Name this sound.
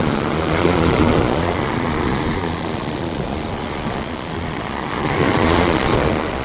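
ocean waves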